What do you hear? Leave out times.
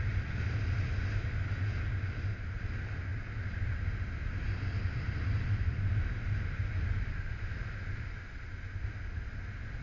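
Wind rushing over the pilot-mounted camera's microphone during a paraglider soaring flight: a steady low buffeting rumble with a hiss above it.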